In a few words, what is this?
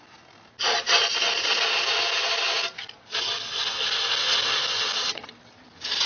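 aerosol spray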